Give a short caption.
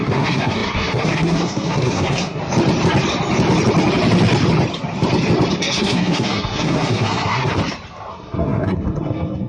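Diesel-hauled Indian Railways express train passing close by at speed: a loud rush of wheels and coaches with a rapid clatter of wheels over the rails.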